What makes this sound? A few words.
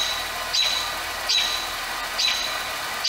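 animal call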